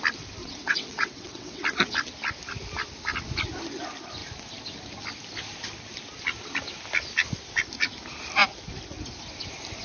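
Ducks quacking in short, scattered calls that overlap at times, with the loudest call near the end.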